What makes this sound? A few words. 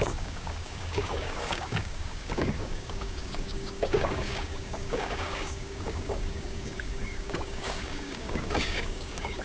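trolling motor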